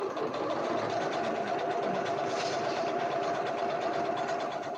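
Electric domestic sewing machine running steadily as it top-stitches at a long stitch length through the layered fabric and wadding of a basket, then slowing to a stop near the end.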